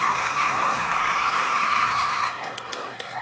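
Loud, sustained shouting that cuts off abruptly about two and a half seconds in. A few sharp clicks follow before the sound fades out.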